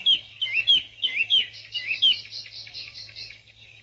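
Small bird chirping faintly: a quick run of short, rising chirps, about three or four a second, for the first two seconds, then softer rapid twittering that fades out.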